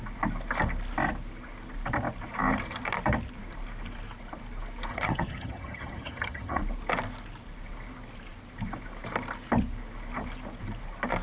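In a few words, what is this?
kayak paddle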